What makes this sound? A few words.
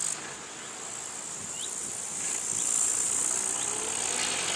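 insects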